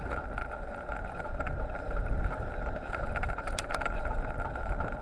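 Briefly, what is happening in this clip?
Wind and road rumble on the microphone of a bicycle-mounted dashcam while riding, under a steady high whine.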